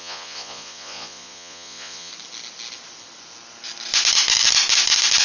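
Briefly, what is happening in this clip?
High-voltage arcing from a flyback transformer driven by a four-lamp fluorescent-light ballast. A switch clicks on and a faint hum follows.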